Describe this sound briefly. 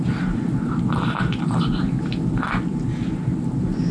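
A baby mouthing and sucking on a squeeze-bottle spoon feeder of mashed avocado: scattered wet mouth smacks and clicks.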